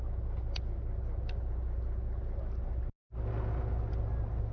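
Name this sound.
boat engine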